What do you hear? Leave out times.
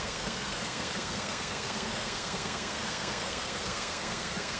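Waterfall: a steady, heavy rush of falling water.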